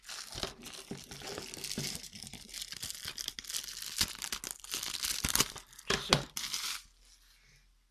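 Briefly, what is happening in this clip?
Thin plastic shrink wrap being torn and peeled off a DVD case, a dense crinkling and crackling with many sharp clicks.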